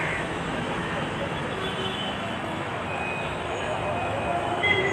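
Busy street-market ambience: a steady din of indistinct chatter and background traffic, with a short, sharper sound just before the end.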